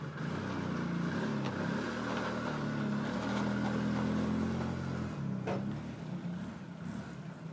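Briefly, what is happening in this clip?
Polaris Sportsman 700 ATV engine revving hard under load as it strains against a tow strap to pull a pickup truck.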